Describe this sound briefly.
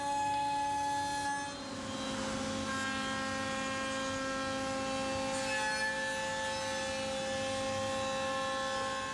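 CNC router spindle milling a bent solid-wood chair back to shape: a steady machine whine over a rushing cutting noise. The whine shifts to new pitches a few times as the cut goes on.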